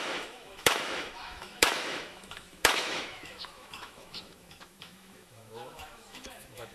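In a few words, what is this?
pistol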